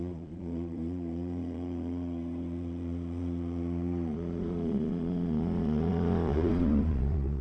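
Polaris ATV engine coming up the trail, its pitch dipping briefly as the throttle eases and picking up again, then rising and getting louder as it closes in. It passes close by near the end, the pitch dropping as it goes past, and fades away.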